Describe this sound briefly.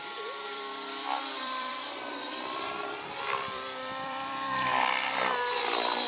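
Nitro-engined Rave 90 RC helicopter flying aerobatics. The engine and rotor pitch rises and falls continually as it manoeuvres, with several louder passes.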